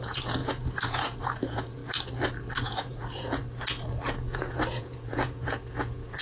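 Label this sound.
chewing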